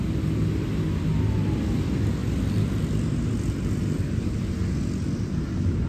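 Steady low rumble of city outdoor ambience: traffic on the surrounding roads mixed with wind buffeting the microphone.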